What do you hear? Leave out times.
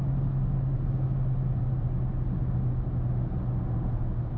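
Toyota Corolla 1.6 Valvematic four-cylinder petrol engine heard from inside the cabin at motorway speed, with steady tyre and road noise.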